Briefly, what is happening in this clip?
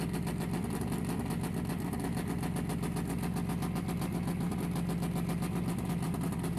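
Drag racing motorcycle's engine running very loud at a steady, high idle, with two brief sharp pops along the way.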